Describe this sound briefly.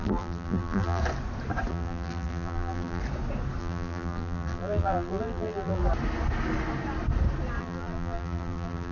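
A few sharp clicks and knocks of handling over a steady low hum.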